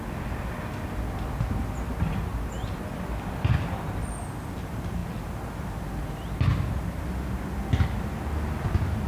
Bytów, Polska - szkoła, school
Dźwięki nagrane w ramach projektu: "Dźwiękohistorie. Badania nad pamięcią dźwiękową Kaszubów." The sounds recorded in the project: "Soundstories. Investigating sonic memory of Kashubians."